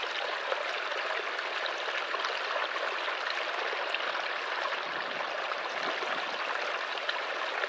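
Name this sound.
stream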